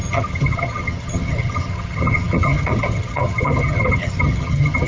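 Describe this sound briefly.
Boat noise at sea.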